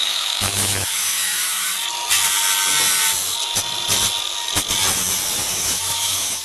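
Angle grinder spinning up, then grinding down steel rivet heads and fiberglass on a snowmobile hood: a steady high whine over harsh grinding noise, growing heavier about half a second in as the disc bites. It cuts off sharply near the end.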